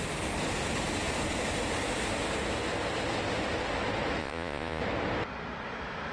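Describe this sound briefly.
E7-series Shinkansen passing at speed.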